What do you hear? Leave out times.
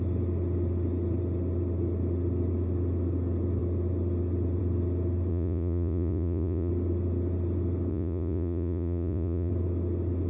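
Steady low mechanical drone with several constant hum tones, unchanging throughout.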